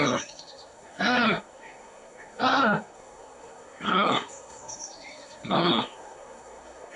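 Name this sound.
kangaroo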